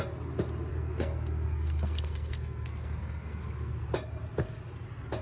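A steady low hum with a handful of footsteps and sharp clicks.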